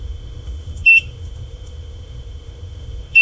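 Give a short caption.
Leolov MT2202 touchscreen multimeter's continuity beeper in auto mode giving a few short, high-pitched beeps at uneven intervals as its probes touch a 10 ohm power resistor. The beeps break off and restart as the probes make and lose contact, which the owner puts down to dirty meter leads.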